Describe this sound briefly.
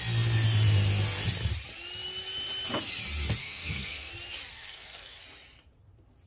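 Cordless angle grinder cutting into the aluminum body of a furnace gas valve to free its copper coil, running with a steady high whine whose pitch sags and recovers under load.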